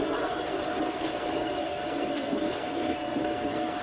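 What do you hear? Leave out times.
A mass of honeybees humming steadily as a package of bees is shaken out onto the hive frames.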